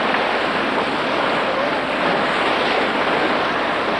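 Steady rush of wind and sea on a sailing yacht's deck, with wind buffeting the microphone.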